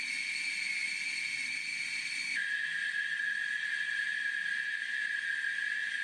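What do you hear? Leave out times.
Simulated F/A-18 jet engine sound from a model's soundboard speakers: a loud turbine whine over a rushing hiss, changing with the throttle.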